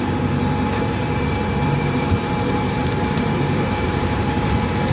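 A single-deck bus's diesel engine running as the bus moves off slowly and turns across the bus station yard, a steady low drone with a brief knock about two seconds in.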